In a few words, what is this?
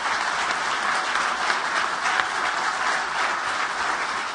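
applause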